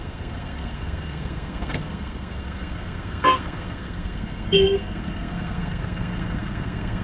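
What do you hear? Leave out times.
Road traffic: a steady low rumble of vehicles.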